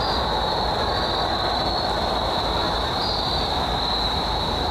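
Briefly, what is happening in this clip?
Steady high-pitched insect chorus, a continuous trill in the woods.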